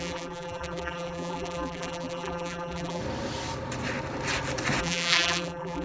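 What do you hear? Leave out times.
A damp sponge rubbing and wiping back and forth across a bathroom vanity countertop in uneven swishes.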